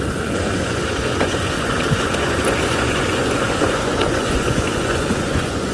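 Steady outdoor background noise: a soft, even hiss with a few faint small clicks.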